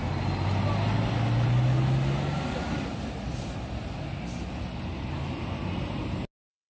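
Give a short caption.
City bus engines pulling away from a terminal.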